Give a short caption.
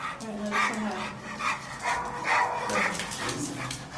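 Excited dog making short yips and whimpers on a leash.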